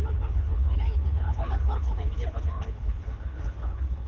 Wyspa Młyńska, Bydgoszcz, Poland - (837a BI) Soundwalk in the evening
A Sunday evening soundwalk through the island: some fountain sounds, teenagers partying etc...
Recorded with Sennheiser Ambeo binaural headset on an Iphone.
województwo kujawsko-pomorskie, Polska